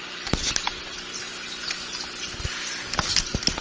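Handling noise: a few sharp clicks and light knocks as small fishing tackle, brass three-way swivels, is picked up and handled on a table. Two come about half a second in and a short cluster about three seconds in.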